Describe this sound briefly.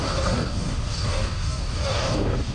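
Wind buffeting the camera microphone, together with the rolling noise of a BMX bike's tyres on the track during a fast run. The sound is steady and loud.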